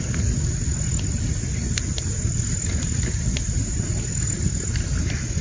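Wood campfire crackling with a few sharp pops, over a low steady rumble and a thin, steady high-pitched whine.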